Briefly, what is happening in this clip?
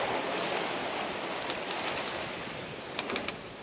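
Sea rushing along the hull of a sailing yacht under way, with wind buffeting the microphone; the rush grows louder and fainter.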